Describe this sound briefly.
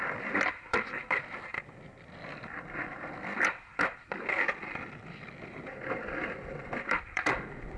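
Skateboard wheels rolling over rough asphalt, broken by sharp wooden clacks of the deck and tail striking the pavement, mostly in quick pairs as tricks are popped and landed or the board flips away.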